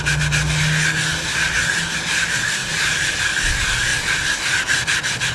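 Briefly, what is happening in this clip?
Short-bristled tempered brass wire brush scrubbing rust off a radial drill press's tilting table that is wet with ATF and acetone, a steady scratchy rasping made up of repeated back-and-forth strokes. The scrubbing lifts the rust into a dark, muddy slurry.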